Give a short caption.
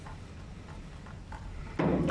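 Petrol dripping and splashing from a fuel line just disconnected from the fuel filter under a 2002 Ford Fiesta, with small clicks and clinks of the plastic fuel-line fittings being handled.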